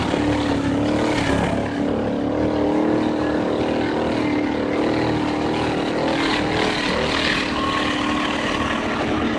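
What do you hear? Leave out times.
Motorboat engine running steadily at cruising speed, a constant hum with a slight waver in pitch, over a continuous rush of wind and water.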